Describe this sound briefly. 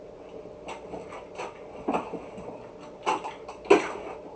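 A few short knocks and clatters of kitchen things being handled.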